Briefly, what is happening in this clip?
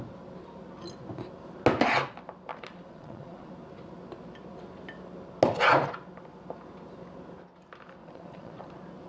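A glass jar being packed with grated papaya pickle: scattered clinks, knocks and scrapes against the glass.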